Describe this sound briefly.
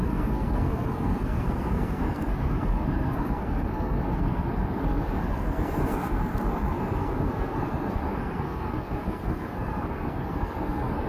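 Car driving steadily along a road, heard from inside: a continuous low rumble of tyre and wind noise.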